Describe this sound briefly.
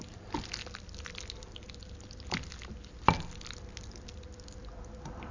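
Chopsticks lifting and stirring sauce-coated Korean spicy mixed noodles on a ceramic plate, close-miked: wet squishing and dripping sounds, with a dozen or so sharp, irregular clicks.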